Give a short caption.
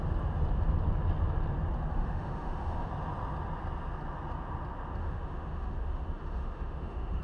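A car's engine and road noise heard from inside the cabin.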